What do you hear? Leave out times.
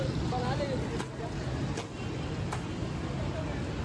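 Bare-foot taekwondo kicks slapping a handheld paddle kick pad, sharp single smacks coming in quick runs of about three. Underneath is a steady background of noise and voices.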